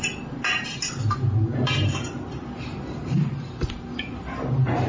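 Steel spoon clinking and scraping against a stainless steel pot as dumplings in milk are spooned out, with a few separate light clicks, the sharpest near the end.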